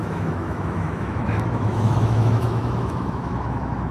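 Motor vehicle engine and road noise, a steady low rumble that swells briefly about two seconds in.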